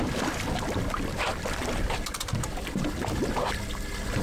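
Water slapping against a small boat's hull, with wind and scattered clicks and knocks while a fish is reeled in on rod and reel. There is a quick run of sharp clicks about halfway through.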